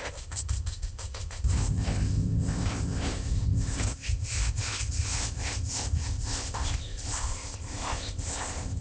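A paint brush scrubbing paint onto a panel in quick strokes. About one and a half seconds in, it gives way to a paint roller rolled back and forth over a wooden dresser side, with a low rumble and about two strokes a second.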